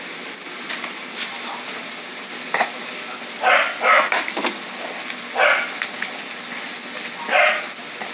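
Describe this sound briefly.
Scraping and handling sounds from brushing glue and stacking paperboard box pieces, in short scattered bursts.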